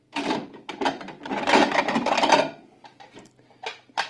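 Deep plates clattering against each other as they are taken out of a wooden kitchen cupboard, followed by a few lighter knocks and clinks over the last second and a half.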